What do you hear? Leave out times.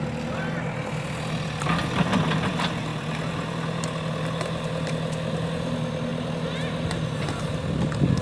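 JCB backhoe loader's diesel engine running steadily as the machine drives on sand.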